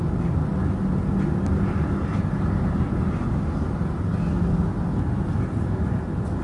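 Steady low rumble of background noise with no clear rhythm or pitch, and a few faint ticks from paper stickers being handled.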